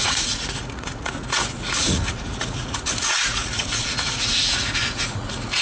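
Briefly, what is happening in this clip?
Knife blade cutting and tearing through a sheet of paper in repeated strokes, each a burst of scraping, crackling paper noise, with short pauses between.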